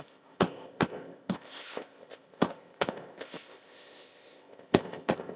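A hammer tapping a cardboard template against a car seat's mounting studs to punch holes in it: a series of sharp, irregular knocks.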